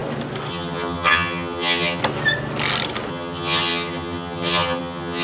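Hand ratchet wrench worked in short strokes, about one rattling stroke a second, tightening a bolt on a hose clamp along an excavator's boom. A single sharp click comes about a second in.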